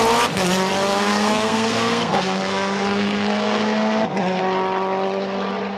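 Race car engine pulling hard under acceleration, its pitch climbing steadily between three quick breaks, like upshifts, about half a second, two seconds and four seconds in. The sound fades out near the end.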